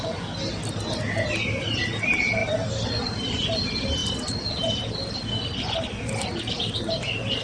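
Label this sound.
songbirds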